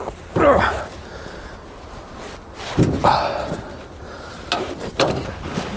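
A man grunting with effort twice as he strains to loosen an over-tightened secondary fuel filter with a wrench, with a few light clicks of the tool near the end.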